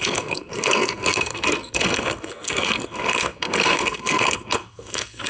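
Toy train cars clicking and rattling as a hand pushes them along a wooden track, a quick irregular clatter of several clicks a second.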